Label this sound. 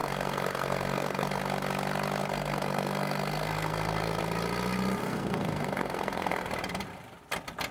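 fire pump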